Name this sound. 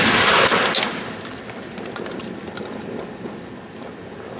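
rifle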